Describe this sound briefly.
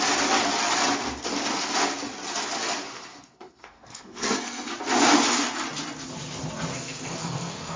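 Running and splashing water as a small aquarium is rinsed out over a bathtub, with a hand swishing the gravel and glass marbles inside and the water poured out into the tub.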